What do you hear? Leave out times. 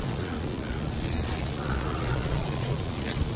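Steady outdoor background: an even, high-pitched insect drone over a low rumble.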